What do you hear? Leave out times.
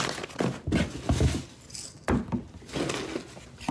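Brown kraft wrapping paper crinkling and rustling as packages are handled and unwrapped, with several irregular knocks of boxes and packages being moved.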